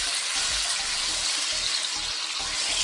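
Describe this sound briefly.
Hot oil sizzling and spitting around water and sugar in an aluminium pot while a slotted spoon stirs it; the hiss eases off slowly as the water boils away into a syrup.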